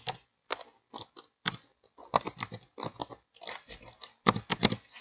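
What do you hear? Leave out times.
Computer keyboard typing: irregular runs of quick keystroke clicks with short pauses between them.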